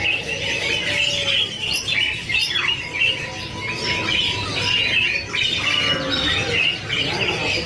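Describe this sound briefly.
Many caged birds calling at once in a bird market: a dense, overlapping chorus of high chirps, trills and squawks that never lets up.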